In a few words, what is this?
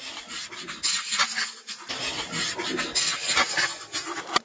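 clatter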